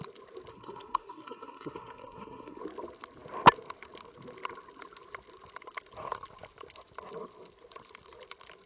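Water heard from underwater: a steady muffled rush with scattered sharp clicks and crackles, one loud click about three and a half seconds in.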